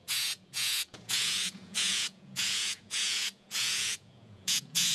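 Aerosol can of Rust-Oleum truck bed coating being sprayed in short bursts of hiss, about two a second, as the coating goes onto welded aluminium brackets.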